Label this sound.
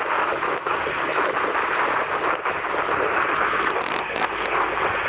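wind and surf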